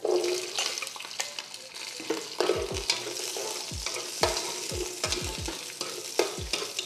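Peeled shallots sizzling in hot oil in a non-stick pot, the sizzle starting as they drop in, while a metal spoon stirs and scrapes them around with repeated short knocks against the pot.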